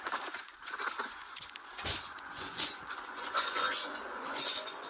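Clatter and jingling of a police officer's duty gear rubbing against a body-worn camera as he settles into the driver's seat of a patrol car, with a heavy thump about two seconds in.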